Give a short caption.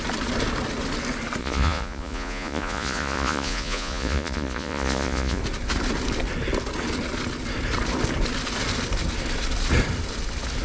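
Mountain bike riding fast down a dirt flow trail: tyres rolling over dirt and wind rushing on the microphone, with a few heavy thumps from landings and bumps.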